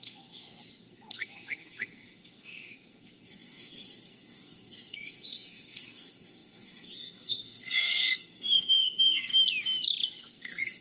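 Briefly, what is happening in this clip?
Wild birds chirping and calling.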